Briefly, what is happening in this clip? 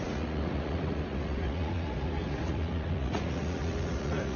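Four-cylinder brake pad hot press running with a steady hum and hiss from its hydraulic system.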